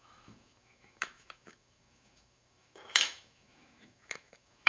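Sharp clicks and rattles from a Canon 70-200mm Mark III lens and its plastic caps being twisted and handled to mount the lens: a few light clicks, one loud click about three seconds in, and a longer rattling scrape near the end.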